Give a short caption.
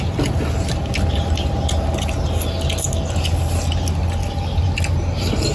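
People eating a meal: scattered light clicks of chopsticks and spoons against bowls, with some chewing, over a steady low background.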